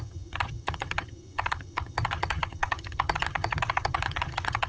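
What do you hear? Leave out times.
Continuous fast typing on a Velocifire Sun68 mechanical keyboard with JWick semi-silent linear switches, Cerakeys ceramic keycaps, a polycarbonate plate and full foam dampening: a dense stream of keystrokes, broken by a few brief pauses.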